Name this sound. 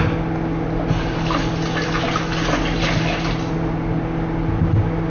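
water tap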